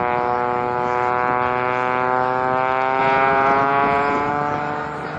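U.S. Air Force Thunderbirds F-16 fighter jet flying past and moving away: a whining engine tone that slides slowly down in pitch and fades near the end.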